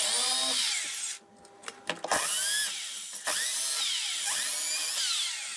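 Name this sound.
power drill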